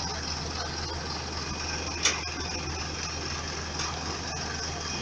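Diesel engines of an asphalt paver and the tipper truck feeding it running steadily together, with one sharp knock about two seconds in.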